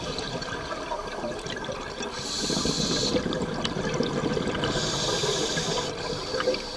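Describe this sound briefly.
Scuba diver breathing through a regulator, heard from inside the water.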